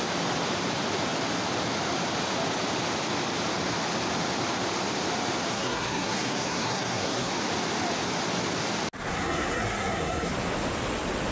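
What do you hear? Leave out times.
Flash floodwater rushing, a steady dense noise of fast-moving water.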